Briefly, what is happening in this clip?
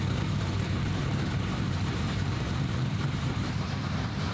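Street race car's engine running at a steady, loud idle through its newly finished full exhaust, just after being started.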